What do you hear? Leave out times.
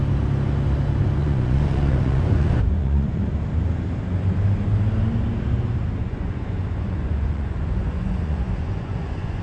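Road traffic on a city street.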